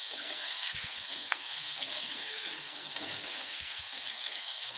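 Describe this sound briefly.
Egg-and-flour-battered prawns frying in hot oil in a steel kadai: a steady sizzle.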